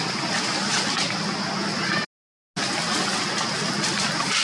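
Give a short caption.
Outdoor forest ambience: a steady high-pitched hiss with scattered dry-leaf rustles and clicks.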